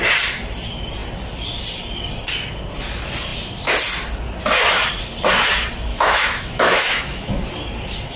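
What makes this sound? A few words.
wall rubbing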